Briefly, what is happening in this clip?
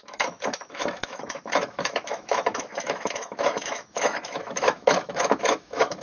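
Small steel hardware clinking and rattling: washers, a lock washer and nuts handled and threaded by hand onto a running-board bracket's studs.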